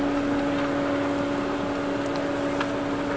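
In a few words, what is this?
car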